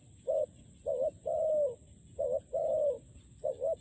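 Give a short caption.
Spotted dove, a trapping decoy, cooing over and over.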